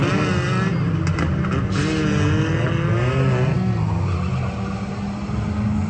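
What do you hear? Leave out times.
Several banger racing cars' engines running and revving close by, their pitch rising and falling, with tyres squealing on the tarmac.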